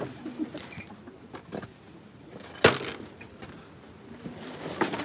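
Long-handled hoes chopping and scraping into loose soil as a grave is filled in: a sharp strike about three seconds in, the loudest, and a few lighter strikes near the end.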